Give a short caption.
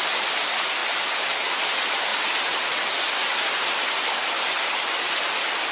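Steady rain falling, an even, unbroken hiss of water with no separate drops standing out.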